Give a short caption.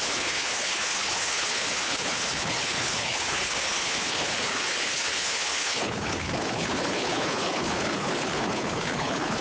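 Freefall wind rushing over the camera's microphone in a skydive, a loud steady roar of air.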